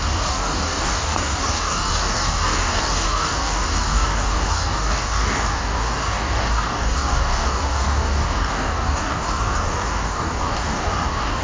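Wet snow falling, a steady even hiss like light rain, with a low rumble underneath and a few faint ticks.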